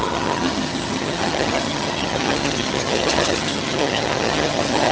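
Freight train rolling past a level crossing: a steady, heavy rumble of the locomotive and the wheels running over the rails.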